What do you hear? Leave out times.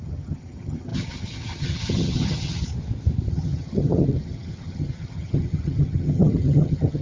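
Wind buffeting the microphone in irregular gusts, over surf breaking and washing against rocks.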